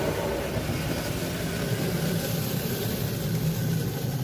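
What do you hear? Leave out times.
Spinning cloth brushes of an automatic car wash scrubbing over the windshield and side windows, with water streaming on the glass, heard from inside the car's cabin as a steady heavy rumble.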